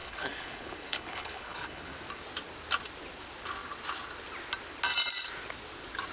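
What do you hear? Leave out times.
Scattered light clicks, taps and scrapes of metal camp kit being handled, a spoon and a portable espresso maker.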